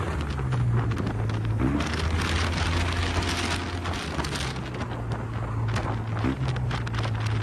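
Yamaha TMAX scooter's parallel-twin engine running under way, its pitch rising with the throttle about one and a half seconds in and again near the end. Heavy wind noise on the microphone.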